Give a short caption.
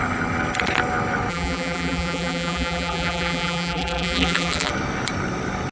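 Bench grinder motor running with a steady hum.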